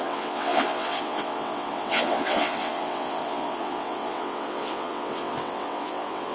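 Steady rush and lapping of river water around a raft, with a few short splashes and clicks.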